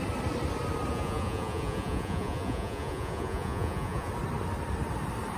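Ocean surf breaking and washing up the beach, a steady rushing noise mixed with a low wind rumble on the microphone.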